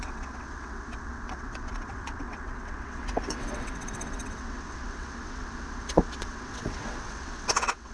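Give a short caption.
Metal tools and parts clinking and rattling in quick clusters while a Husqvarna 365 Special chainsaw's flywheel is worked off.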